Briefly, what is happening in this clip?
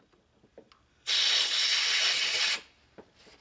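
Compressed-air blow gun hissing in short blasts, blowing drill chips out of a freshly drilled bolt hole.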